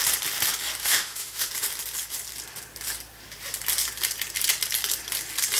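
Thin clear plastic wrapping crinkling on and off as hands unwrap a rolled diamond-painting canvas.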